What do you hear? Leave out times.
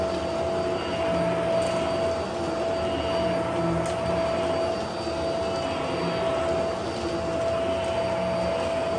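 Hart Pro upright vacuum running steadily on carpet, its motor holding a steady whine over the rush of suction. A few sharp crunches and clicks come through as debris is sucked up.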